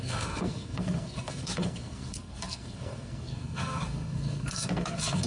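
Metal spoon and fork clinking and scraping against a ceramic plate of rice, with sharp clinks about a second apart and a quick cluster near the end. Chickens cluck in the background.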